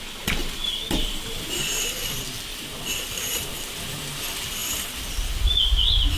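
A kitchen knife cuts scoring slashes into a large whole fish on a cutting board, with two sharp knocks of the blade on the board about half a second in. Short high chirps come and go, and a low rumble rises near the end.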